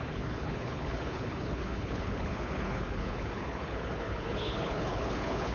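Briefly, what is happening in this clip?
Road traffic: motor vehicles running and passing, with a steady engine rumble.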